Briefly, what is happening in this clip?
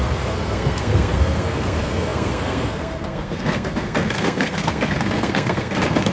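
Heavy rain pouring down.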